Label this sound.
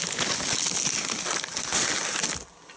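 popcorn bag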